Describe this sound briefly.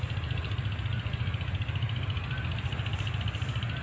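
Outdoor ambience.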